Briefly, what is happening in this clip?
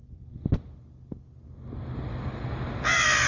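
A bird calling in short, harsh calls.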